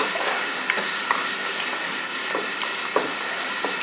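Iron gliding over a fabric garment on an ironing board, with soft rubbing of the cloth under the iron and hand and a few light clicks.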